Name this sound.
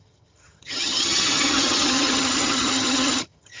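cordless drill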